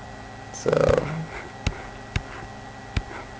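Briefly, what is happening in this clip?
A few sharp, short clicks of a stylus tapping on a drawing tablet while writing, over a steady electrical hum.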